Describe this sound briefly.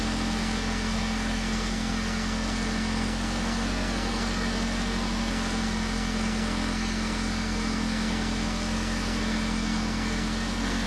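Tractor engine idling steadily, an even low hum that barely changes.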